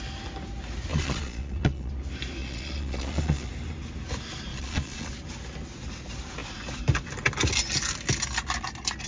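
A bunch of keys being handled: scattered clicks and knocks, then busy jangling and clinking for the last two seconds or so.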